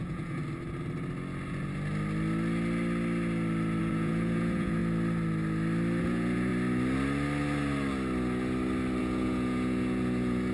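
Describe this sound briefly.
Yamaha snowmobile engine running under way.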